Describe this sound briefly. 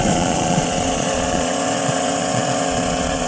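Small engine of a motorized backpack sprayer running steadily at an even speed as it sprays pesticide mist.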